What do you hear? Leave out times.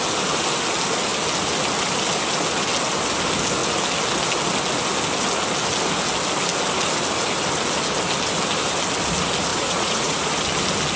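Steady rain falling, an even hiss of many drops with no change in strength.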